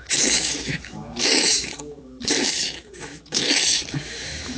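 Four sharp, noisy hits about a second apart, each dying away quickly: toy figures being struck repeatedly against each other on a carpet.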